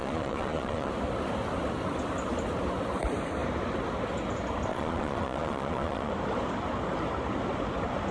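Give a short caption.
Water rushing steadily down a mill race beside a waterwheel and spilling over a small drop, an even rushing splash.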